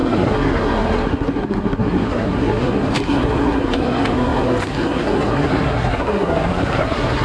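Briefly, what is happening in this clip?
Robinson R44 helicopter in low flight, heard from inside the open-doored cabin: a loud, steady drone of rotor and six-cylinder piston engine with rushing air.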